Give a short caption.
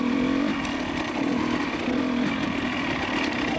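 Dirt bike engine running while riding a trail, heard from on board.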